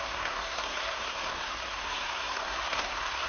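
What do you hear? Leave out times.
Cordless pole hedge trimmer running steadily, its reciprocating blades cutting through a hedge.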